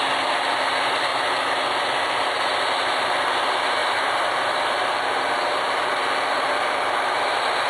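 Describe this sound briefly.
An engine running steadily with machinery noise.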